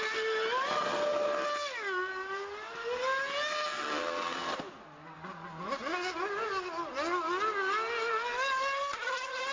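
2013 Mercedes Formula One car's 2.4-litre V8 revving hard, its high pitch climbing and falling again and again, with a brief drop about four and a half seconds in. In the middle the revs flare up and down in quick wobbles as the car spins donuts on its rear tyres.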